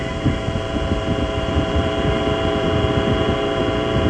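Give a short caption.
Steady, deep rocket-launch rumble with a droning hum of several held tones over it.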